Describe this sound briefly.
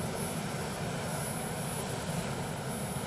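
Westland Sea King helicopter running on the ground with its main rotor turning: a steady rush of rotor and twin-turboshaft noise with a high, thin turbine whistle that wavers slightly.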